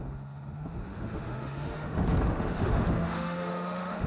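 Powered parachute's propeller engine running, with a steady low drone. It gets louder about two seconds in as the wing is pulled up into the air for takeoff, with gusty rumbling on the microphone.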